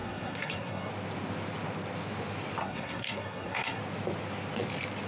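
A spatula scraping and knocking against a stainless steel mixing bowl as cookie dough is folded by hand. It comes as a few scattered short strokes, the loudest near the end.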